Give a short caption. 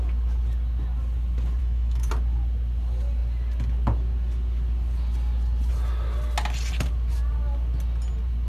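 A steady low hum with scattered clicks and knocks over it.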